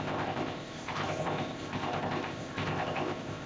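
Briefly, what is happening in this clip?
Freight train's covered hopper cars rolling past, with the steady rumble of steel wheels on rail and an even, repeating clickety-clack as each car's wheel sets cross the rail joints.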